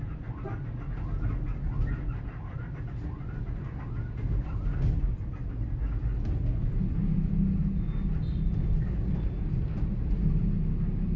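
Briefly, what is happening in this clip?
City bus running, heard from inside the cabin.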